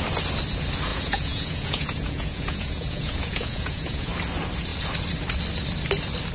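A steady, high-pitched insect call, one unbroken tone that holds without a pause, with a few faint clicks over it.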